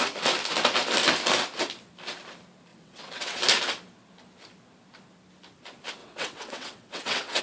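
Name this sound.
paper bag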